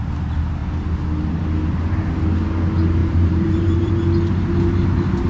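Steady low rumble with an engine-like hum that slowly rises in pitch, as of a motor vehicle running nearby. Near the end a bird calls in a quick series of short falling chirps, about four a second.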